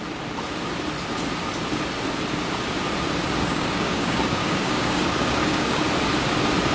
Sound effects > Natural elements and explosions
Recording of a late night rain shower from my condo's deck. The beginning has light rain hitting the deck and nearby trees. Some sounds of water dripping in a nearby gutter can also be heard. The rain does eventually intensify so the sounds are just rain hitting the deck and the trees. Recorded with a Zoom H6 Essential Edited in AVS Audio Editor software.